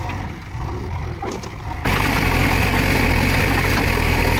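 JCB 3DX backhoe loader's diesel engine running as the loader works. About two seconds in the sound jumps abruptly to a much louder, closer engine sound that holds steady while the backhoe digs.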